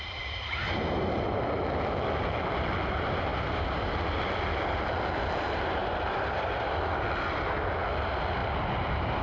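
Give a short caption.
F-15 fighter jet's engines whining with steady high tones and a building rumble.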